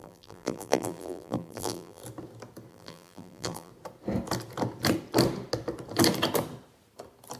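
Steel saw chain of a mini electric chainsaw clicking and rattling as it is worked off the guide bar by hand: irregular small metallic clicks and rattles, quieter near the end.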